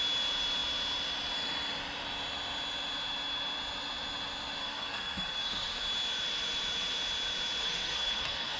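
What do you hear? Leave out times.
Battery-powered heat gun running steadily, its fan blowing hot air with a high whine over the heat shrink on a crimped 35 mm² battery cable lug.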